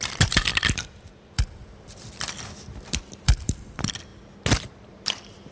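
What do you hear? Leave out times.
Crisp biscuits crunching.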